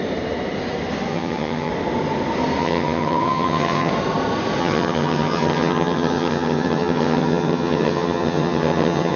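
London Underground District line train pulling out of an underground station platform. Its running noise grows louder, and a motor whine rises in pitch over the first half as the train picks up speed.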